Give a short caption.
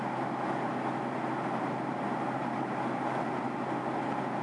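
Steady cabin noise of a jet airliner in flight: the constant rush of engines and airflow, with a low steady hum underneath.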